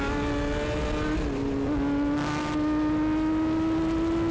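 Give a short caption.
Kawasaki Z1000 inline-four engine running loud under way, its pitch climbing slowly and dropping back several times as the throttle and gears change.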